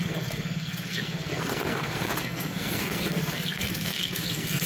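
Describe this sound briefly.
Leaves and branches rustling, with small twig snaps, as red fruits are picked by hand from a tree.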